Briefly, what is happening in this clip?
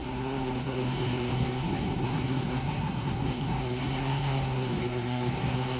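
Small engine of a walk-behind mini power tiller running under load while tilling soil, its pitch wavering up and down as it works.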